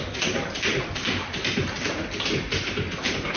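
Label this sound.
boxing drill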